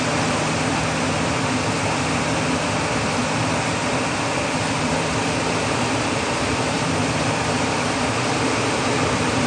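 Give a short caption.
Takisawa TT2100G CNC lathe spindle and chuck spinning up, running with a steady loud whir.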